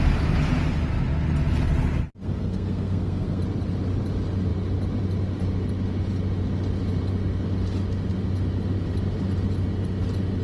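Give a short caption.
A truck's engine running steadily at cruising speed, heard from inside the cab, with road noise.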